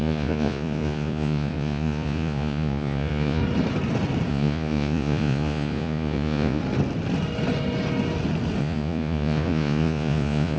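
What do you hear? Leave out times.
Diesel-hauled express train approaching at speed, its engine and wheels giving a steady heavy rumble, with the locomotive's multi-tone horn sounded several times.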